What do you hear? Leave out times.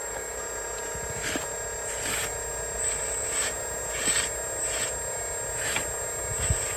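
Radio-controlled model Hitachi Zaxis 360H excavator crawling down a trailer ramp onto concrete.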